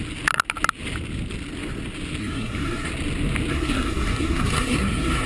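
Mountain bike riding on a sandy dirt singletrack: wind buffeting the microphone and tyres rumbling over the trail, slowly growing louder toward the end. About half a second to a second in come a few sharp clatters as the bike jolts over bumps.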